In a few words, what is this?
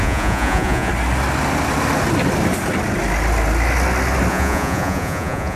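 truck engine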